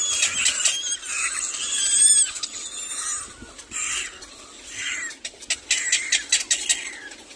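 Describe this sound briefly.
Little black cormorant chicks begging at the nest with repeated high calls.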